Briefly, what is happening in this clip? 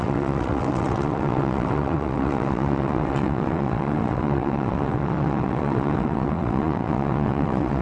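Steady cabin noise of a jet airliner in cruise flight, the deep, even rush of engines and airflow heard from a passenger seat.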